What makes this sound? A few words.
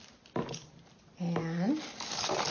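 beads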